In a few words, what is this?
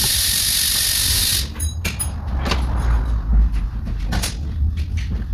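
hiss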